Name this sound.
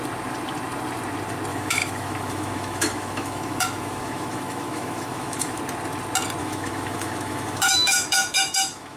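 frying pan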